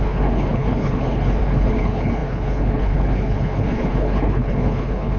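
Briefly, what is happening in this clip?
Passenger train running on the line: a steady rumble of wheels on rail with a constant hum.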